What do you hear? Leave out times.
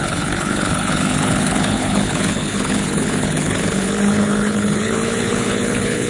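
Motorcycle engine running, its revs rising and falling several times.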